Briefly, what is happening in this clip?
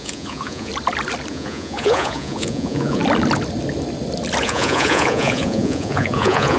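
Water lapping and dripping around a kayak, with scattered small irregular clicks and knocks.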